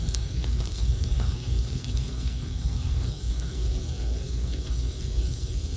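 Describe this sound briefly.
Whole mullet sizzling on a grill grate over open flames: a steady hiss.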